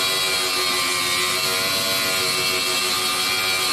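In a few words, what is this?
angle grinder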